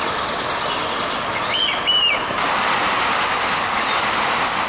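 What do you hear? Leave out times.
A river's flowing water rushing steadily, with birds chirping briefly now and then.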